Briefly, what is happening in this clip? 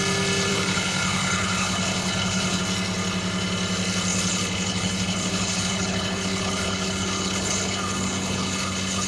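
Excavator-mounted vibratory hammer driving a 6 m Nippon steel sheet pile into the ground: a loud, steady, buzzing drone.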